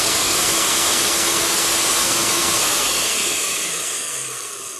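Cheetah II ash vacuum's motor running, a little bit loud and shop-vacuum-like; about three seconds in it winds down, fading with a falling whine.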